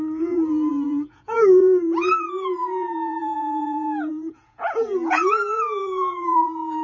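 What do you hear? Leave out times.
A man and his dog howling together.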